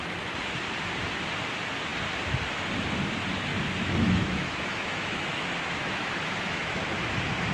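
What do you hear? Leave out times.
Heavy tropical rain pouring steadily onto the ground and rocks and running off a roof edge.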